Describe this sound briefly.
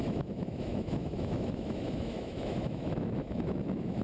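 Strong typhoon wind buffeting a GoPro action camera's microphone.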